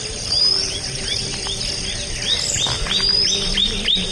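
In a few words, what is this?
birds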